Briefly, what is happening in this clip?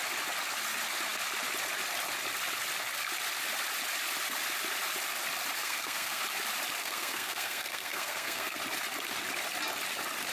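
Water running and splashing steadily as whole chickens are washed.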